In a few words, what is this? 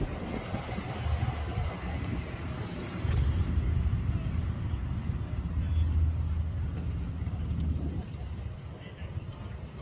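motorcycle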